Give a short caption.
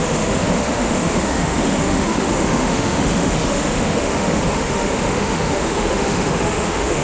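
Kuntala Waterfall.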